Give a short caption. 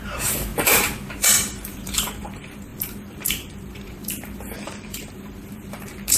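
Close-miked eating: a person chewing mutton paya (goat trotter curry) and rice eaten by hand, with wet mouth sounds and many small clicks.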